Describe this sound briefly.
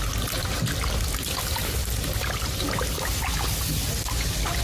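Water pouring and splashing over pickled cucumbers in a stainless steel bowl as they are rinsed.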